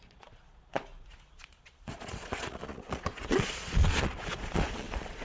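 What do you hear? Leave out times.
Cardboard shipping box being picked up and handled, its flaps scraping and rustling.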